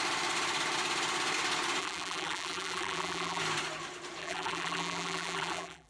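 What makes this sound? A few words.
serger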